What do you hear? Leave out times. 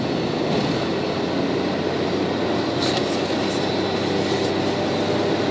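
Car engine and tyre noise heard from inside a moving car, a steady rumble with steady low hums and a few light clicks and rattles.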